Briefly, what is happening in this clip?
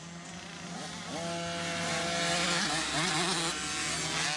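Small two-stroke youth dirt bikes buzzing and revving, their pitch rising and falling as the throttle opens and closes.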